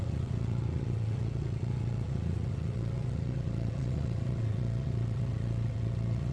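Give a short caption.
Motorboat engine running at a steady cruising speed: a loud, even, low drone that does not change.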